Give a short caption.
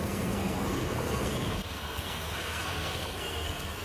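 Steady street background noise with a low traffic hum and a few faint clicks.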